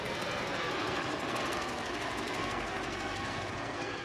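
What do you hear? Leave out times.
Fairey Swordfish biplane flying past, its Bristol Pegasus nine-cylinder radial engine and propeller droning steadily.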